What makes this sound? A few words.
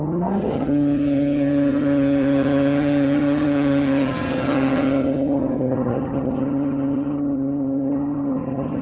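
snowmobile engine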